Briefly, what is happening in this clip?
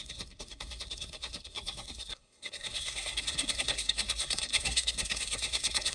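Steel chisel paring wood while guided in a wooden jig: long, continuous scraping strokes with a fine rapid chatter.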